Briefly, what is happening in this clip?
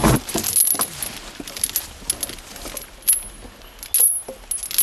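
Iron drag chains clinking and rattling as they are hooked around a felled log for an elephant to haul, with sharp metallic clinks scattered throughout.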